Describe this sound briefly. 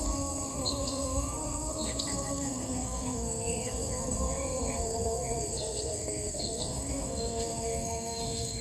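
Birds chirping in many short repeated notes over a steady, high insect buzz, with low wavering sustained tones underneath for much of the time.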